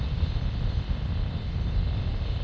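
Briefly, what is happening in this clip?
Airbus A340-300's four CFM56 jet engines running, a steady low rumble with a hiss above it.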